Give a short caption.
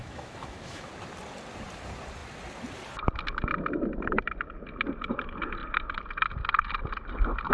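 Water noise.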